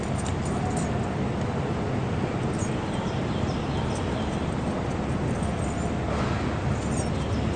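Steady low rumble of city street ambience, with faint high clinks or jingles now and then.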